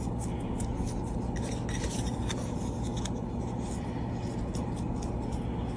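Fingers squeezing and rubbing a small soft rubbery hamster mochi squishy toy: quick faint crackles, scratches and sticky clicks, thickest around the middle, over a steady low hum.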